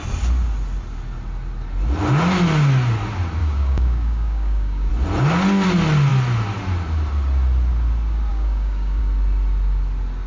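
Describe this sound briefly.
Renault Laguna II's 2.0-litre F4R712 petrol four-cylinder running.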